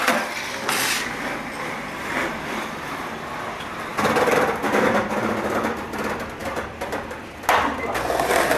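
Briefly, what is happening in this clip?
Skateboard wheels rolling over paving and asphalt, with sharp clacks of the board popping and landing several times.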